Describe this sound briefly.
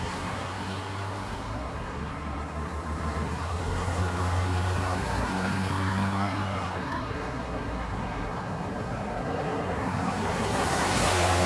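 Road traffic.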